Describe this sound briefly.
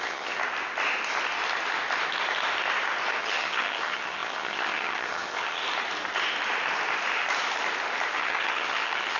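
Audience applauding.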